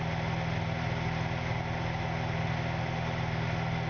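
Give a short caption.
Cessna 172's piston engine and propeller droning steadily in cruise flight, with air rushing past the outside of the plane.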